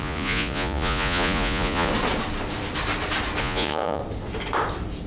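Paintbrush rubbing and scrubbing across canvas, a faint, steady scratchy swishing. About four seconds in, brushes clatter twice against each other in a plastic bucket.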